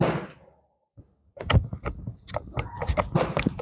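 Steyr M95 straight-pull rifle's bolt being worked by hand: a single knock just after the start, then from about a second and a half in a dense run of metallic clacks and rattles as the bolt is pulled back and run home.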